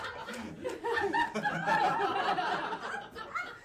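A group of adults laughing and chuckling together, with some overlapping talk, dying down near the end.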